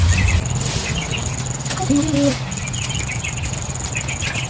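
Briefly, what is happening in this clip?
Backyard ambience: an insect's steady high buzz and small birds chirping on and off, with leafy branches rustling as they are handled.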